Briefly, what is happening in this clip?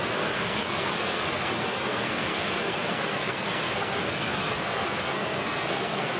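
Small waterfall spilling over a low rock ledge into a pool: a steady, unbroken rush of falling water.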